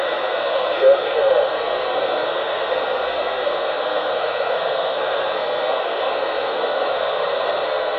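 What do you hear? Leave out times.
Steady thin, muffled hiss like radio or phone-line static.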